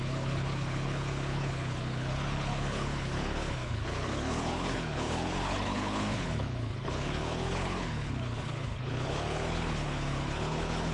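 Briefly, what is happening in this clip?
A 2023 Polaris Sportsman 570's 567cc single-cylinder four-stroke engine driving the ATV over dirt trails.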